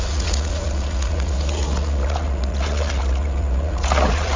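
Water sloshing as a hooked rohu splashes at the surface close to the bank, with a cluster of splashes near the end, over a steady low rumble.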